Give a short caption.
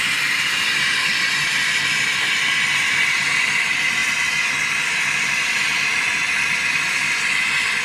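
Gas brazing torch flame hissing steadily as it heats the copper refrigerant-line joints on a refrigerator compressor to unbraze the pipes.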